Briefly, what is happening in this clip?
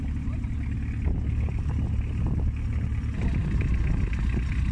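Motorboat engine running steadily under way, a continuous low engine sound with no change in pace.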